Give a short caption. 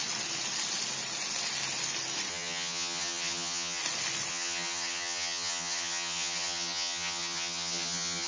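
Tomatoes, chillies and curry leaves frying in oil in a pan with a steady sizzle.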